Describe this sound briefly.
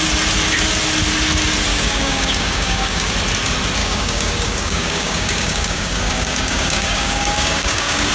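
N-gauge Hankyu 9300 series model train running on the track loop: a faint motor whine that slowly rises and falls in pitch as it goes round, over a light hiss.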